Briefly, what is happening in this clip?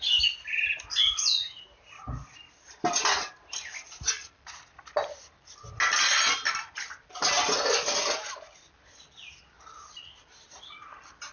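Stainless steel bowls, plates and ladles clinking, clattering and scraping as they are hand-washed and set down on a concrete slab.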